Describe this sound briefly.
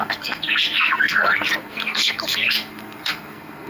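Pet budgerigar chattering in a near-continuous run of quick chirps and warbles, with scattered sharp clicks mixed in.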